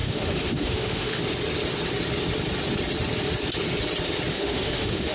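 Steady low rumble, with a few faint clicks of hand tools on metal as the alternator's mounting bolts are worked on.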